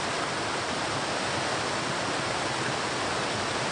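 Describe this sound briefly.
A cascading waterfall tumbling down rock ledges: a steady, unbroken rush of falling and splashing water.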